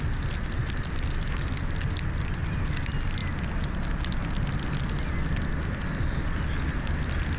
Weimar, Deutschland - nordPunkt
SeaM (Studio fuer elektroakustische Musik) - klangOrte - nordPunkt